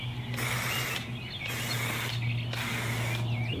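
Marking paint sprayed from an aerosol can in short hissing bursts, about four in a row with brief gaps between.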